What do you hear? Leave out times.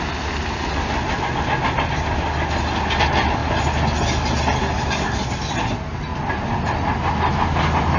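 Heavy diesel earthmoving machinery running under load: a steady low engine drone over a dense metallic clatter.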